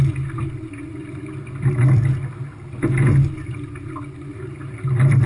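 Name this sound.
rowing boat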